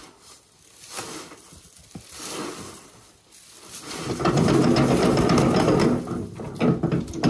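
Wood chips being shovelled out of a metal wheelbarrow. A few light scrapes come first; then, about three and a half seconds in, a dense rattling scrape of shovel and chips against the tub lasts about three seconds, followed by a sharp knock.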